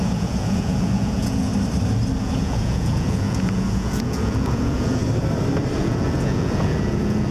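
Steady low rumble of a vehicle's engine and road noise, heard from aboard the moving vehicle in city traffic.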